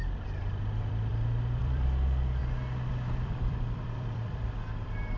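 A car driving along, heard from a camera mounted on the car: a steady low engine hum and road rumble that swells a little about one and a half seconds in.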